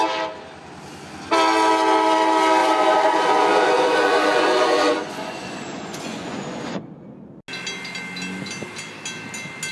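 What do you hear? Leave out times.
Diesel freight locomotive air horn blowing for a grade crossing.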